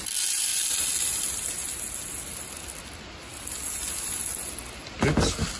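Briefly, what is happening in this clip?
Oat kernels poured into a scoop on a kitchen scale, weighing out a 200-gram sample.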